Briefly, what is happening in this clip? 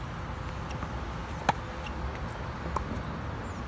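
Tennis rally: sharp pops of racket strings meeting the ball.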